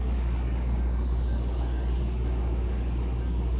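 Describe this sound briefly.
Steady low rumble of road traffic and city street noise.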